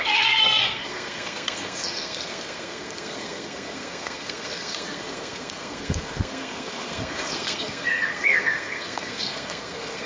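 A goat bleats once at the start, a short pulsing call. Birds chirp a couple of times, and there are a few faint clicks and thuds in the quiet outdoor background.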